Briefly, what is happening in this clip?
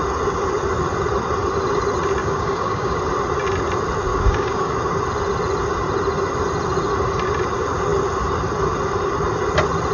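A steady mechanical hum that holds a constant pitch, with a faint high whine above it and a few faint clicks now and then.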